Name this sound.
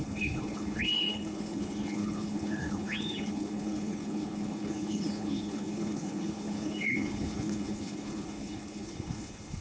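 spot welder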